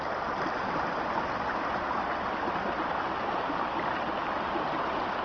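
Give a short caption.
Fast-flowing river, swollen with floodwater, rushing and churning over rocks and fallen branches.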